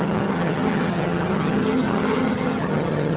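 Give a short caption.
Snowmobile engine running hard under load as the sled climbs a slope.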